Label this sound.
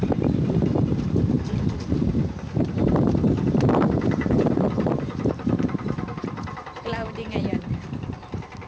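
wind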